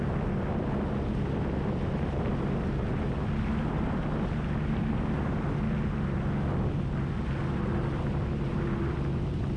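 Jet ski engine running steadily at low speed while cruising, with a constant low drone and water and wind noise around it.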